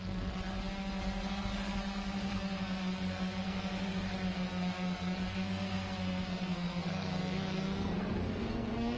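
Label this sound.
drone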